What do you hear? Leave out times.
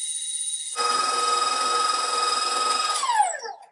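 Electric stand mixer with a wire whisk whipping roasted sweet potato puree at high speed.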